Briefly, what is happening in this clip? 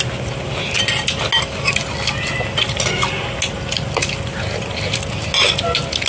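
Metal spoons clinking and scraping against ceramic plates and bowls during a meal: scattered, irregular light clicks over a faint steady hum.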